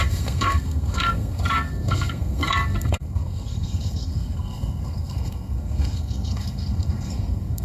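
Metallic clanks with a bell-like ring, about two a second, six in all, over a steady low rumble. They stop abruptly about three seconds in, and only faint rustling remains.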